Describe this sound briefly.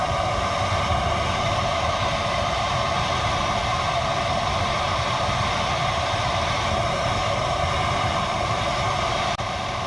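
Handheld gas blowtorch burning steadily as it heats the rusted mounting ring of a garbage disposal to free seized mounting screws.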